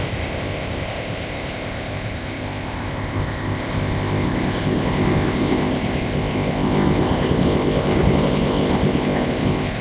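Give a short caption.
Steady rush of a mountain stream and waterfall.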